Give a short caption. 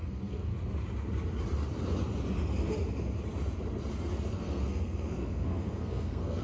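Loaded freight cars rolling past at slow speed: a steady low rumble of steel wheels on rail.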